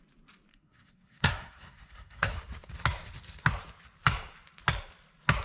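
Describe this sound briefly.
Axe chopping wood.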